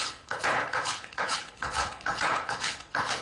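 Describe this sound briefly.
Kitchen knife slicing a hot green chili pepper into rings on a wooden cutting board.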